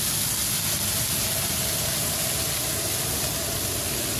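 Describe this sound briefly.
Head-on shrimp sizzling steadily as they sear on a smoking-hot cast-iron plancha, a continuous frying hiss.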